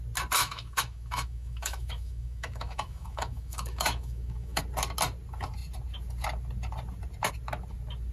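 Irregular light clicks and taps of a clock's glass and metal frame being handled and fitted over the dial, over a steady low hum.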